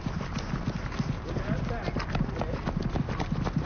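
Quick, irregular running footsteps, several a second, with faint voices in the background.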